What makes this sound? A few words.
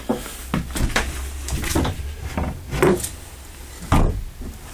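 caravan fittings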